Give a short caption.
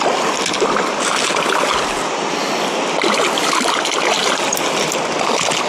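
Steady rush of shallow river current, broken by a few short, sharp splashes and clicks as a hooked fish thrashes at the surface while it is reeled in on an ultralight spinning rod.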